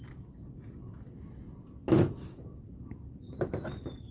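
Hard plastic toy rifle being handled and set down on a tabletop: one sharp plastic knock about two seconds in, then a few lighter clicks and taps of plastic toys a second or so later.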